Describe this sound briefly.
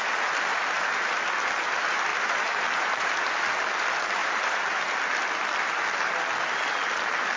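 Large concert-hall audience applauding steadily.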